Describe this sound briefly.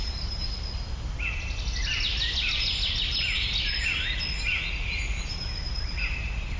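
Outdoor nature ambience in three cut-together parts: dense, overlapping birdsong over a steady low rumble.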